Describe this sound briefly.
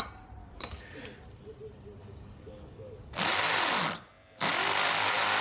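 Corded electric drill boring into a concrete lintel with a masonry bit: a short burst.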